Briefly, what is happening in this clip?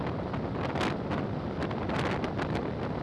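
Heavy wind rushing over the microphone of a Yamaha motorcycle cruising at highway speed, mixed with the bike's running noise.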